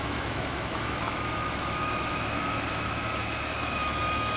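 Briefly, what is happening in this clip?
Diesel engines of single-drum road rollers and a motor grader running steadily on a dirt road bed, mixed with passing road traffic.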